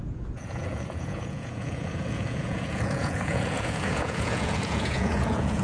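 Car driving on a gravel road: a low rumble at first, then the engine and tyre noise comes in suddenly and grows steadily louder as the car approaches. It cuts off abruptly near the end.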